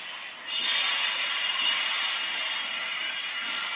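Wheels of a loaded coal train of HXA hopper wagons squealing on the rails as the train rolls away: a steady, high-pitched squeal of several tones over rumbling rail noise, getting louder about a second in.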